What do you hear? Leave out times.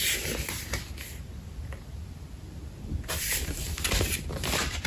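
Cardboard LP record sleeve and a large paper insert being handled: scattered soft rustles and scrapes.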